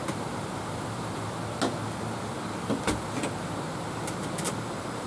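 A few faint knocks and clicks of someone handling a plastic jerrycan and moving about inside a small bamboo hut, the sharpest knock about two seconds in.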